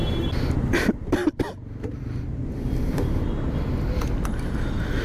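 Bajaj RS200's single-cylinder engine running on the move, mixed with a dense low wind and road rumble on the rider's microphone. Three sharp loud sounds come close together about a second in.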